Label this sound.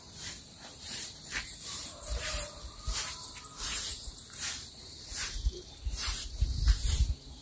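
hand tool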